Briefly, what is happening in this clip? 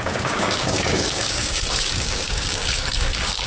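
Water from a garden hose spraying onto a dog's wet coat and splashing on a tiled floor, a steady rushing spray.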